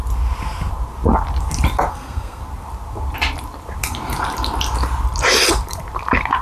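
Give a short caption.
Close-miked eating sounds.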